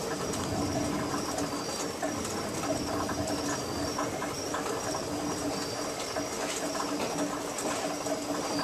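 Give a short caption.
Outdoor night ambience at the tail end of a thunderstorm: an even hiss with scattered faint clicks and drips. Over it runs a high, evenly pulsed chirping and a low steady trill. No thunder clap stands out.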